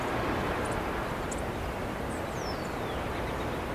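Steady outdoor background noise with faint, scattered bird chirps and one falling whistled note about two and a half seconds in.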